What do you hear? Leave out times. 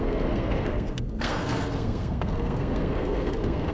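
Mountain bike tyres rolling and rumbling over a steel grate deck, mixed with wind buffeting the camera microphone.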